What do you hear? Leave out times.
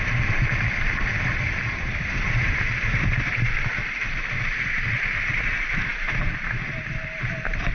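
Mountain bike riding over a rough trail: a steady rumble of tyres and wind on the microphone, with frequent clicks and rattles from the bike.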